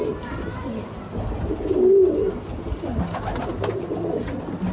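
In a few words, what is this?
pigeon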